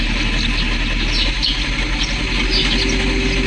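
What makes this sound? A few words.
bird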